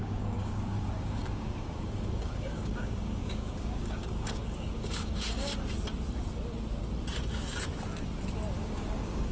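Old stamped-metal license plates clacking against each other as a hand flips through a crate of them: a few sharp clicks about halfway through and a louder single clack near the end. Faint voices and a low, steady rumble underneath.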